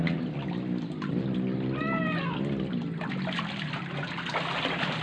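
Water sloshing and splashing in a concrete pond as large catfish broodstock are herded into the shallows, louder in the second half. A low wavering drone runs through the first half, and a single short high call rises and falls about two seconds in.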